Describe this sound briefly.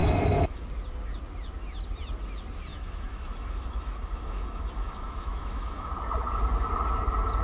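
EMD diesel locomotive running light past at close range.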